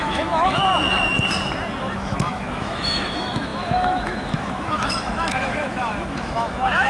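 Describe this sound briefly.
Several players calling and shouting to one another across a football pitch, voices overlapping, with a few sharp thuds.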